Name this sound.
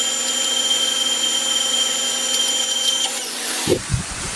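hose crimper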